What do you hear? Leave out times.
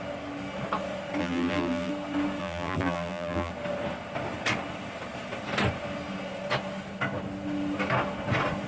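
Sumitomo hydraulic crawler excavator at work: its engine and hydraulics run steadily while the bucket digs and scrapes clay soil.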